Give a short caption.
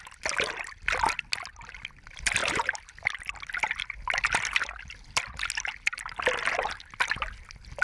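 Water splashing and sloshing right against a swimming Labrador retriever's body-mounted camera, in quick irregular surges as the dog paddles.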